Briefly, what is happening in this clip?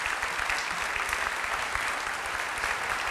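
An audience applauding: a steady, even patter of many hands clapping.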